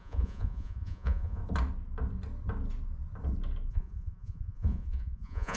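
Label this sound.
metal knocking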